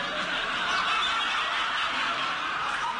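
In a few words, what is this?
audience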